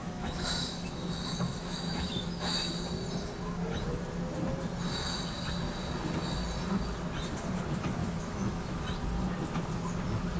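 HTM GTL8 tram running, heard from on board: a steady low hum, a tone that rises slowly about halfway through, and the wheels squealing against the rails three times in high bursts.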